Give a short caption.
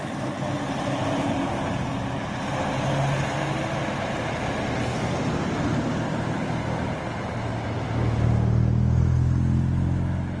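Scania R580 V8 diesel truck engine running on the road amid traffic noise.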